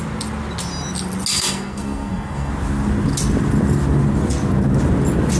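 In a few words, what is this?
gate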